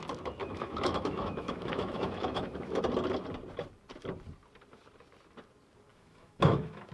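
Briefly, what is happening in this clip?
Split firewood being stacked by hand: scattered sharp wooden knocks as single pieces are set down, and two longer stretches of pieces clattering and scraping against one another.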